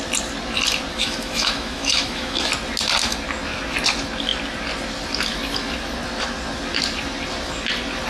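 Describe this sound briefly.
Close-up eating sounds: irregular crunching and chewing of crispy fried food.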